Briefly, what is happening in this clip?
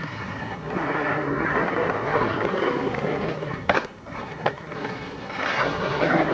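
Skateboard wheels rolling on an asphalt street in long stretches, broken by sharp clacks of the board popping and landing flip tricks.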